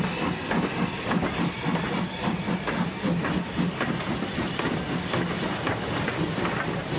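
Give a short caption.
Steam locomotives moving slowly past close by, with steam hissing and wheels clicking and clanking over the rails.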